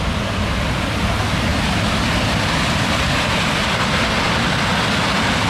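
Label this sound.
river rapids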